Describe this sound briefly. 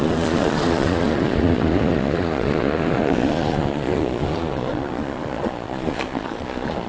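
Surf washing and breaking against jetty rocks, with wind buffeting the microphone.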